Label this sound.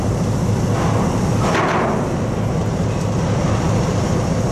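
locomotive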